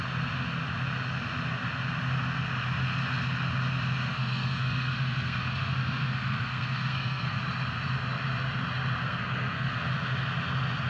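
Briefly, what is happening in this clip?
Twin turboprop engines and propellers of an ATR 42 running on the ground after landing: a steady low propeller hum under a broad rushing noise.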